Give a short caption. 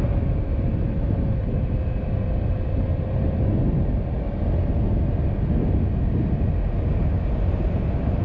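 Car driving.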